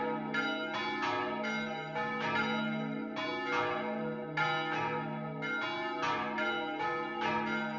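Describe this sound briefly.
Three church bells swinging and ringing together, heard up close inside the belfry.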